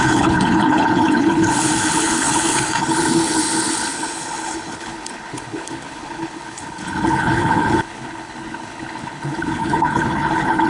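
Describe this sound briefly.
Scuba regulator breathing heard underwater.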